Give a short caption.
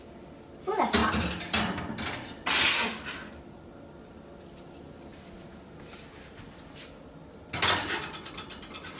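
Baking dishes being set onto a metal oven rack.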